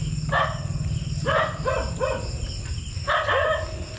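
A dog barking repeatedly, about six short barks in three bunches, over a steady high trill of insects.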